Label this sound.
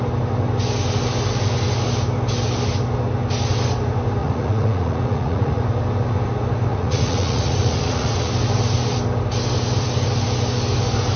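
spray gun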